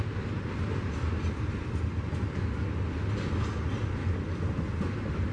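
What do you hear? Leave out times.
Double-stack container train's well cars rolling past: a steady, loud rumble of steel wheels on rail with intermittent clatter from the wheelsets.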